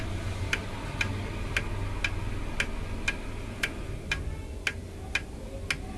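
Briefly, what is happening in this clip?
Seiko 30-day wind pendulum wall clock ticking steadily.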